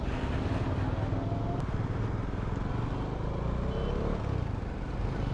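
Motorcycle on the move: steady engine and wind noise, with the engine's pitch drifting faintly up and down.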